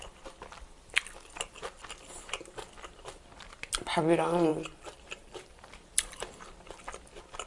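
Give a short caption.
Close-miked chewing and biting of food, with many small wet mouth clicks.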